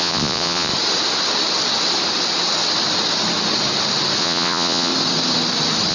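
Steady outdoor hiss, like wind, with a continuous high-pitched hiss above it and a faint low hum through the middle; nothing sudden stands out.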